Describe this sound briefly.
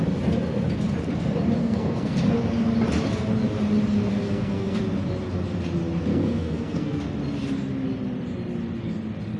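ZiU-682 trolleybus's electric traction drive whining in the passenger cabin.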